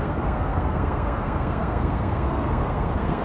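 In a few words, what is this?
ambient noise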